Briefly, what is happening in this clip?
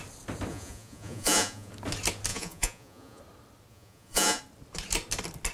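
Side cocking lever of an FX Impact M3 PCP air rifle being worked by hand.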